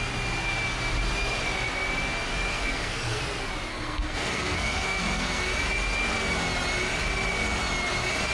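Small electric motor running with a steady, slightly wavering high-pitched whine over a rushing noise, cut off and picked up again about halfway.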